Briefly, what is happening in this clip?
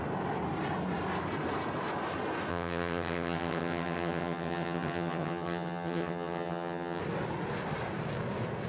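Jet aircraft flying an aerobatic air-show display, its engine noise loud and continuous.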